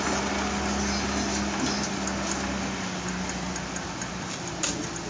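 Diesel engine of a tractor unit hauling a shipping-container trailer, running steadily at low speed as the rig manoeuvres, its hum dropping away about halfway through and the sound fading as the truck moves off.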